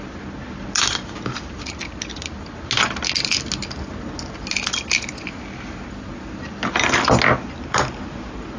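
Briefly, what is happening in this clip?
Small metal parts of an Abu Garcia Ambassadeur 5500C baitcasting reel and a small screwdriver clicking and clinking against each other and the steel parts dishes as the reel is taken apart by hand. The taps come irregularly, singly and in short clusters, with quiet gaps between.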